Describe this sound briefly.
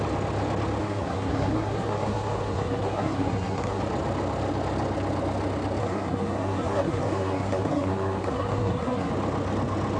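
Single-engine light aircraft's piston engine and propeller running steadily at low power, heard from inside the cabin as a constant, even drone.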